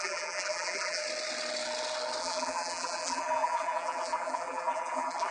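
Agricolmeccanica TP/160 tractor-driven flail shredder running while cutting tall weeds: a loud, steady mechanical whine with two held tones, the higher one growing stronger about one and a half seconds in, and scattered sharp ticks.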